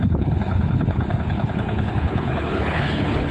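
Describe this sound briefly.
Two-wheel hand tractor's single-cylinder diesel engine running steadily under load as it ploughs a flooded rice paddy.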